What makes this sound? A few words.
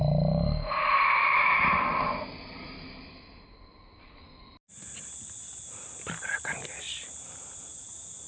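gunshot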